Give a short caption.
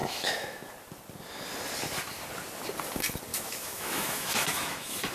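Rustling and light knocks of ice-shack fabric and a camera tripod being handled.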